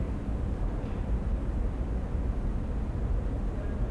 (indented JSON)
{
  "title": "Kottbusser Tor, Berlin, Deutschland - soundwalking in the pandemic",
  "date": "2020-03-25 15:35:00",
  "description": "Berlin, Kottbusser Tor, walking through the station on different levels. Only a fraction of people are here, compared to normal crowded workdays, trains are almost empty\n(Sony PCM D50, Primo EM172)",
  "latitude": "52.50",
  "longitude": "13.42",
  "altitude": "38",
  "timezone": "Europe/Berlin"
}